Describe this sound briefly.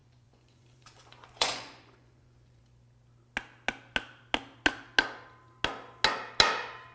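Ball-peen hammer tapping the top plate of a ball-and-trunnion universal joint down over its gasket.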